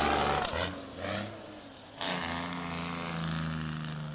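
Heavy diesel engines of loaded sugar-cane semi-trucks passing close by. The first truck's engine sound falls away about a second in, and a second truck's engine comes up loud about two seconds in and runs on as it passes.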